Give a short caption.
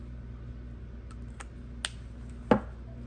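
Small makeup packages being handled on a table: a few light clicks and taps.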